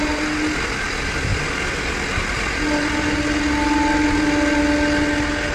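Workshop machine running steadily, with a humming tone that drops away about a second in and comes back about three seconds in.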